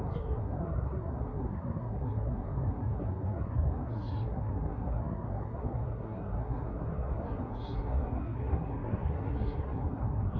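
Steady low background rumble with a handful of short, high bird chirps scattered through it.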